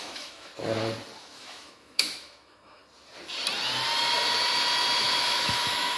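A sharp click, then the Murata D1U-W-2000-48 power supply's twin cooling fans spin up about three and a half seconds in, rising briefly in pitch and settling into a steady whir with a high whine as the unit powers on.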